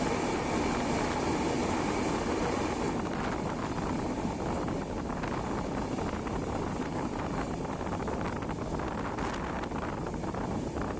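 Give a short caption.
Passenger train running on the rails, heard from an open coach door: a steady rumble of wheels and rushing air.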